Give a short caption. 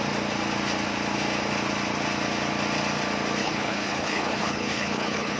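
Small engine of a homemade band sawmill running steadily under load while the band blade cuts through a red box hardwood log.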